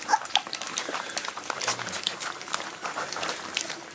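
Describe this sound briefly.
Welsh Springer Spaniel puppies lapping milk from a tray: a run of irregular, quick wet licking clicks, with a few brief high squeaks from the puppies.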